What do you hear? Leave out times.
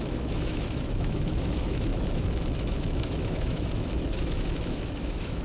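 Rain falling on a car's windshield and roof, heard from inside the cabin, over the steady low rumble of the car driving on a wet road.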